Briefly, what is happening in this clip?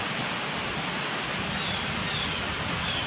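Steady hum of honeybees massed at the entrance of a nuc hive, with a continuous high-pitched trill running over it and a few faint short chirps.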